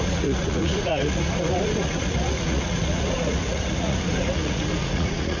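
Voices talking over a steady low hum of an idling car engine.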